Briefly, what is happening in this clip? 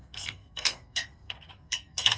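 Nuts on the U-bolts of a keel roller bracket being tightened onto a steel boat trailer frame: a run of sharp metal clicks and taps.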